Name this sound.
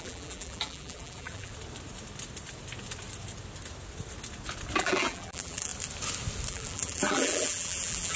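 spatula stirring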